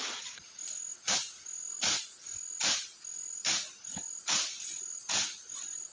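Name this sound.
wood chopping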